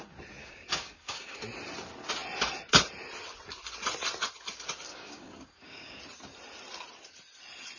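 Irregular clicks and taps of hands moving among small foil-topped cups on a homemade countdown board, with one sharp knock about two and a half seconds in.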